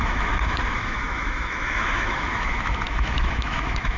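Wind rushing over a bike-mounted action camera's microphone with road and tyre noise while a road bike is ridden, plus a few sharp clicks.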